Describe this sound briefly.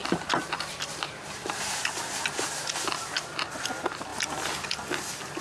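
Irregular sharp clicks and taps of a metal fork on a bowl and on pieces of boiled pork offal.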